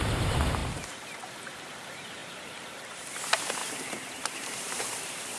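Low rumbling noise that stops suddenly about half a second in, followed by near-quiet open-water ambience with a light hiss and a few faint, sharp clicks.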